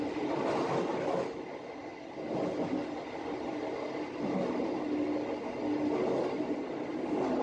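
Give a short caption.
Passenger train coach rolling along the track, heard from the rear of the train: wheels running on the rails with a steady rumble and rattle and occasional sharp clacks.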